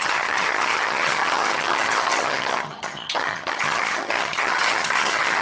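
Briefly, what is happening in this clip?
Audience applauding.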